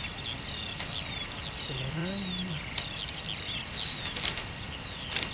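Songbirds singing, a steady stream of short, high whistled chirps, with a few sharp rustles from hands working through grass and strawberry plants as wild strawberries are picked.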